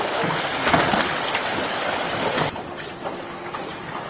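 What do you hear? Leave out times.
Steady rush of wind and water around a fishing boat trolling at sea, with the boat's motor running underneath.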